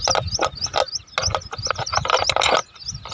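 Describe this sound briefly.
Metal spanner working the nuts and bolts of a CID pipe joint as they are tightened.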